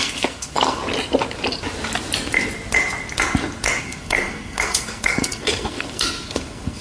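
Close-miked eating sounds: irregular wet smacks, bites and chewing as spicy mutton shank pieces are eaten off the bone, with sucking at the marrow. Many sharp clicks follow one another without a steady rhythm.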